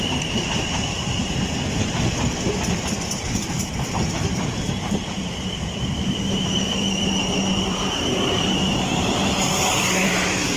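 A pair of Class 444 electric multiple units running close past along the platform, with steady wheel and track noise, a constant whine and scattered clicks from the wheels over the rail joints.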